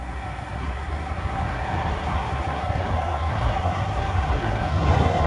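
Air Canada Boeing 787-9 jet engines at takeoff power, a deep rumble with a steady whine, growing steadily louder.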